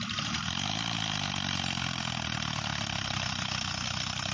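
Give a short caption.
Mahindra Arjun tractor's diesel engine working hard under load as it pulls a loaded trailer through deep sand.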